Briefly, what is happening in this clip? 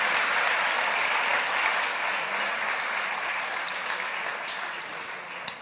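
Audience applauding, slowly dying down.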